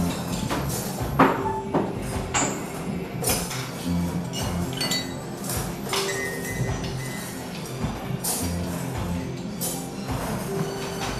cafe in jardim da estrela, closing time
Lisbon, Portugal